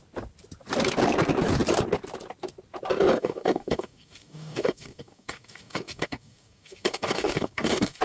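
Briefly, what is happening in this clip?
Irregular clicks, knocks and rustling as insulated refrigerant pipe, wiring and plastic panels are handled inside the open indoor unit of a Samsung floor-standing air conditioner during installation.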